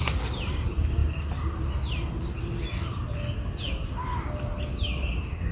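Birds calling: several short chirps that each slide downward in pitch, spaced a second or two apart, over a low steady rumble.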